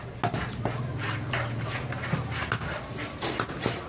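Large butcher's knife chopping goat meat against a wooden log block: several sharp knocks, irregularly spaced.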